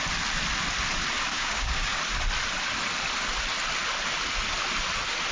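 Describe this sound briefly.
Steady rush of a stream running through a wooded ravine, with a few low bumps of wind on the microphone.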